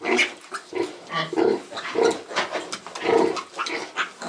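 Sow grunting in a steady rhythm, about twice a second, while nursing her litter, with short high squeaks from the piglets jostling at the teats. These are the rhythmic nursing grunts a sow makes while suckling.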